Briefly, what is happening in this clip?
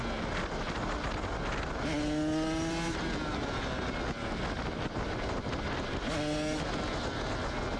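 2017 KTM 125 SX supermoto's single-cylinder two-stroke engine revving hard under acceleration.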